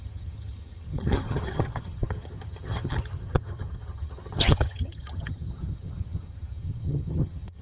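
Pond water splashing and sloshing as a crappie is lowered by hand into the water and released, over a low rumble on the microphone. It starts about half a second in, has a few sharp clicks, and cuts off suddenly near the end.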